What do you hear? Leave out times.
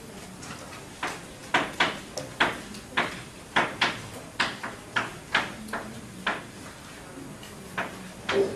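Chalk clicking and tapping against a blackboard as lines of code are written by hand.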